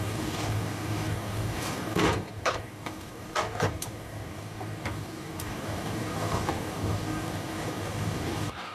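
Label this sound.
frying pan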